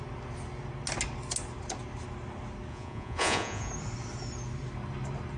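Small clicks and one sharp snap from hands handling wires and electrical tape on a headlight wiring harness, with a faint high ring for about a second after the snap, over a steady low hum.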